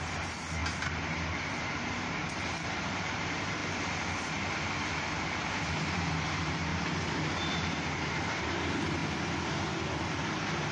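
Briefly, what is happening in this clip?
A steady low rumble.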